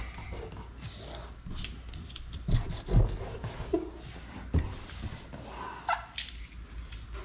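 Hands pressing and rubbing masking tape down onto an RV entry door, giving scattered soft knocks and brushing noises over a steady low hum.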